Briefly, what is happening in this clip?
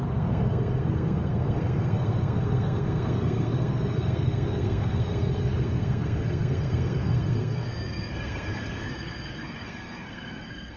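Two Class 37 diesel locomotives with English Electric engines accelerating a freight train through a station under an echoing arched roof.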